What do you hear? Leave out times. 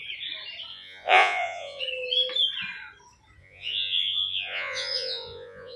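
Small birds chirping over and over in short calls.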